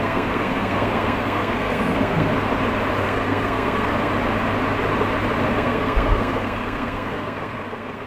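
Steady rushing background noise with a faint low hum, like a running fan or air conditioner, with a soft low bump about two-thirds of the way through; the noise fades out over the last few seconds.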